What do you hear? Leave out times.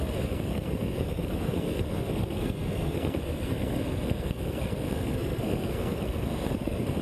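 Honda ST1300 motorcycle with its V4 engine cruising at steady highway speed: a constant low drone mixed with wind rushing over the microphone.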